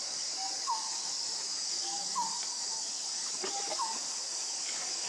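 Steady high-pitched drone of insects, with a short two-note bird call repeating about every one and a half seconds and a single sharp click about three and a half seconds in.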